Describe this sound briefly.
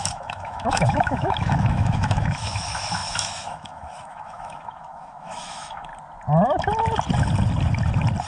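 Scuba diver breathing through a regulator underwater: a short hiss with each inhale.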